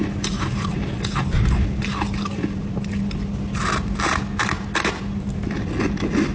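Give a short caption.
Biting into and chewing a chunk of crunchy white frost ice.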